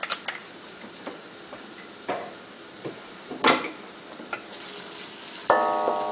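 Garlic and ginger frying gently in oil in a stainless steel wok: a soft steady sizzle with scattered small pops and ticks. About five and a half seconds in, a knock sets off a metallic ringing that carries on.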